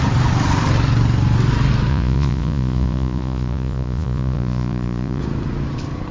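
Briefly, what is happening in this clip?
Road traffic.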